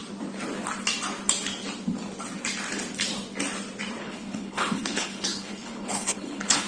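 Two people eating Pringles potato chips straight off their plates with their mouths: irregular crisp crunching and munching, several sharp crunches a second, over a steady low hum.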